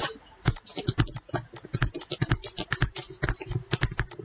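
Stylus tapping and scratching on a writing surface during handwriting: an irregular run of small clicks, several a second.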